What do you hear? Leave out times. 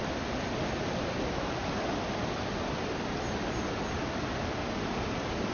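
Heavy rain pouring down in a steady hiss.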